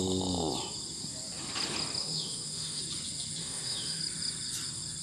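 A man's drawn-out call at the very start. Then a steady high-pitched chorus of insects, with a short falling chirp about every second and a half, over a faint low hum.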